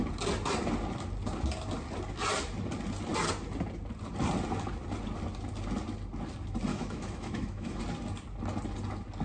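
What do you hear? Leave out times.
Irregular clicks, knocks and rustling of packaged goods being handled and packed into a cardboard box.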